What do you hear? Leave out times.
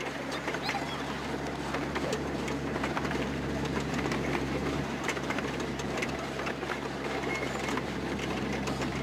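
15-inch gauge miniature railway train running, heard from an open carriage: wheels rattling and clicking on the track over a steady low hum.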